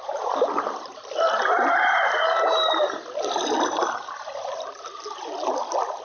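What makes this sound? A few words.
water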